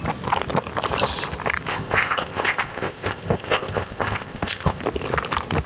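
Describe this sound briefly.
Close-miked wet chewing and lip smacking from eating soy-marinated seafood with rice: a dense run of small clicks and squelches, with a spoon scraping now and then.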